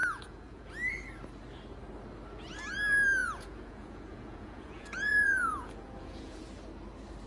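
Small kitten meowing four times, high thin calls that each rise and then fall in pitch; the second is short and quieter.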